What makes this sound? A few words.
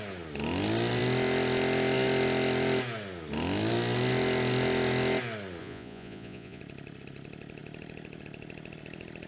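brushcutter engine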